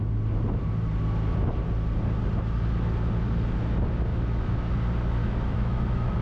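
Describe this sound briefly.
BMW R1200RT motorcycle under way, its flat-twin boxer engine running steadily beneath heavy wind noise rushing over the GoPro's microphone.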